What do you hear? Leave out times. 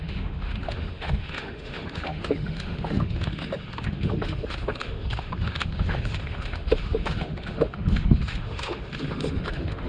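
Wooden rowing boat on the move: water lapping and splashing at the hull, with scattered knocks and creaks of the oar, over a steady low rumble.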